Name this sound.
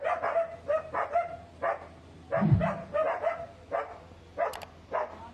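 dog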